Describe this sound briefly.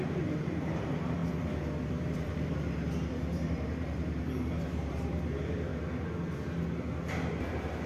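Steady mechanical hum of a Metrocable aerial cable car system, its drive and cabins running continuously, with voices talking faintly in the background.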